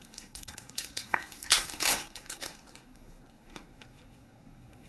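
Hands handling hockey trading cards and packaging, crinkling and clicking in a cluster about a second in, loudest around two seconds, then a single light click and quiet handling.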